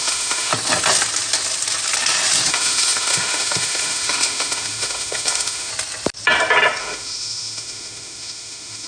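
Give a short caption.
Mackerel fillets sizzling and crackling in a hot, oiled grill pan, with many small spits and pops.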